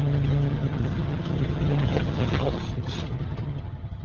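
Side-by-side UTV engine running as the vehicle drives over rough graded dirt, coming close and passing by; its pitch drops about one and a half seconds in and the sound fades toward the end, with a few light knocks.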